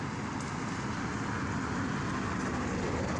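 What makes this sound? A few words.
ambient noise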